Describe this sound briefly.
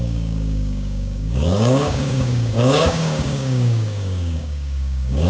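2015-2021 Subaru WRX's turbocharged 2.0-litre flat-four heard through a COBB titanium cat-back exhaust. It idles steadily.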